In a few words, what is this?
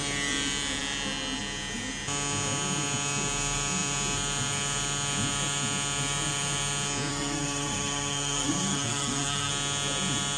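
tattoo machine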